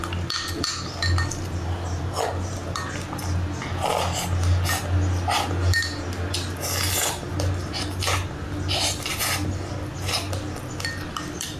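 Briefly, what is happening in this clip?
A plastic spoon scrapes and clinks repeatedly in a glass cup, mixed with crisp crunching as frozen passionfruit and sesame seeds are chewed, over a steady low hum.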